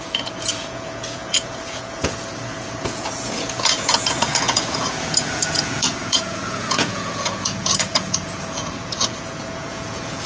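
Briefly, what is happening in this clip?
Scattered light metallic clicks and clinks as an adjustable wrench is set and fitted onto the shaft nut of a ceiling fan motor, over a steady faint hum.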